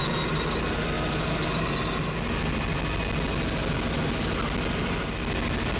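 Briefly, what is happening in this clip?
Helicopter in flight heard from inside the cockpit: the engine and rotor make a steady, loud cabin noise.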